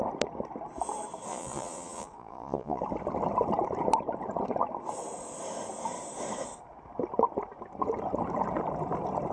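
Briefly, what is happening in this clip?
A scuba diver breathing through a regulator underwater.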